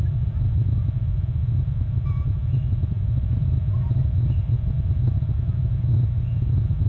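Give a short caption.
Steady low wind rumble buffeting an outdoor nest-cam microphone, with a few faint, short, high bird chirps over it.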